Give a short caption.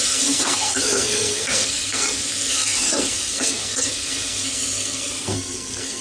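A spatula stirring and scraping papaya frying in a karahi, with sharp clicks against the pan over the sizzle.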